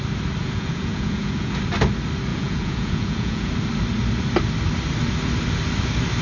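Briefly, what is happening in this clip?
Cabin noise of a Boeing 757-200 taxiing, heard from inside at a window seat over the wing: a steady rumble from its Pratt & Whitney PW2037 turbofans at taxi power and the wheels rolling over the taxiway.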